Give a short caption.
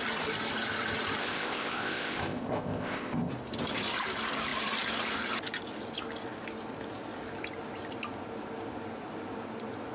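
Tap water running into a stainless steel pot of hard-boiled eggs in a sink, with frequent sharp clicks and knocks of eggshells cracking and eggs hitting the pot as they are peeled under the stream.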